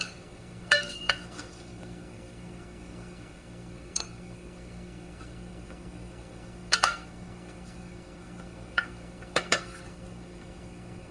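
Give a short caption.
Short lengths of cut rectangular metal tubing clinking and knocking against each other and against the mill's column as they are handled.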